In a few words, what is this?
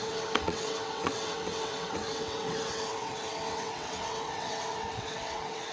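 toothbrush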